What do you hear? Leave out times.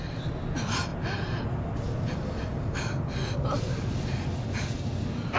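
A young woman gasping and breathing heavily over a low rumbling drone.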